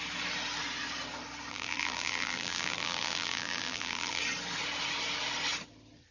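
AVAbay handheld bidet sprayer on high pressure: a hard jet of water spraying into an RV toilet bowl, a steady loud hiss with a low hum underneath. It shuts off about five and a half seconds in.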